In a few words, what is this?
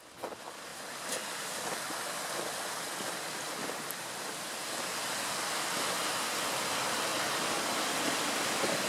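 stream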